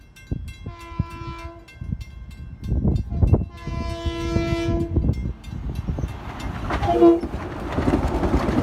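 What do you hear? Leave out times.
A grade-crossing bell dings steadily while a Long Island Rail Road electric passenger train approaches.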